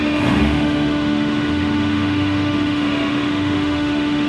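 Vehicle engine idling with a steady hum; a deeper low rumble comes in about half a second in and fades shortly before the end.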